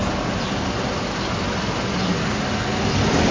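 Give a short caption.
A road vehicle passing and accelerating.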